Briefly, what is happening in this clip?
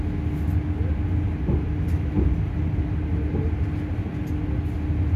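Class 385 electric train standing at a platform: a steady low rumble with one constant hum from its onboard equipment, and a few faint clicks.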